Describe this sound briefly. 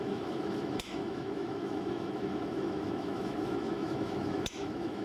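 Hand hammer striking a red-hot sword blade on an anvil.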